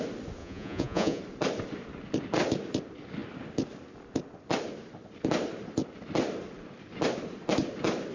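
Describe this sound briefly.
Two Argento Azzurro firework cakes firing together.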